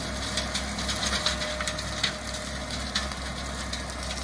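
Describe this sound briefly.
Compact tractor engine running steadily while its rear-mounted mower chews through dry brush, with frequent irregular cracks and snaps of stems breaking.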